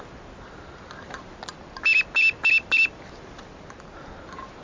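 Four short, high whistle-like notes in quick succession, all at the same pitch, lasting about a second in all, starting about two seconds in.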